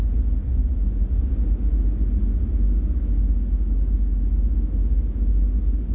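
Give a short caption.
A steady, deep rumbling drone, even and unbroken throughout.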